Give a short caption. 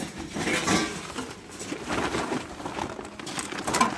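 Rummaging through plastic garbage bags of discarded cookware: irregular rustling of plastic and handling noise.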